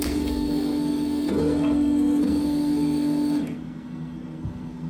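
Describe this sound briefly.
Electric motor of a workshop bench machine running with a steady hum.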